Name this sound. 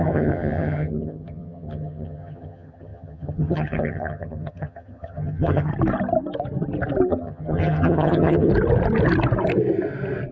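underwater bubbles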